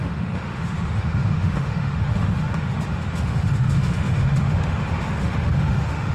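Tram running on its rails: a steady low rumble that swells a little midway, with faint light clicks.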